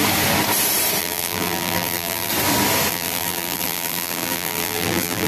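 Pegasus WT600 industrial flatlock sewing machine running steadily while topstitching a seam, a continuous mechanical whir of the motor and stitching mechanism.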